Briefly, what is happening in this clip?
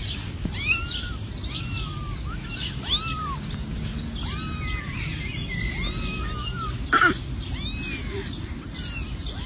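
Small kittens mewing again and again, short high cries that rise and fall, over a faint steady high chatter. Two sharp clicks cut through.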